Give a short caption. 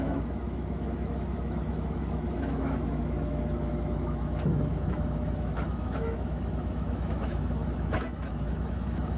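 Engine-driven hydraulic log splitter running steadily as a large round is split.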